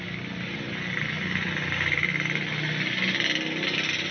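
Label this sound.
motorcycle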